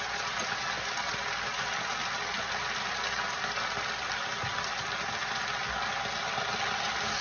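Leafy greens sizzling in a hot frying pan, a steady hiss. Near the end it grows louder as a wooden spatula starts stirring them.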